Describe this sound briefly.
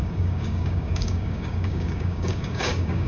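Hands handling a large cardboard appliance box and peeling round sticker seals off it.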